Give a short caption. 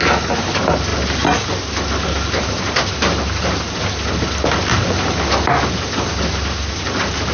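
Plastic vacuum-pack wrapping of a block of bread cheese being handled and opened.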